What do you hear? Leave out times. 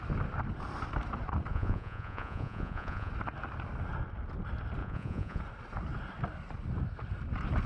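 Enduro mountain bike descending a rough dirt trail at speed: wind rushing over the microphone and tyres running over dirt and roots, with frequent knocks and rattles from the bike over bumps.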